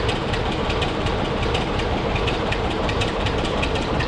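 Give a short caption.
Class 24 diesel locomotive D5054's Sulzer six-cylinder engine running as it hauls its coaches slowly along the platform.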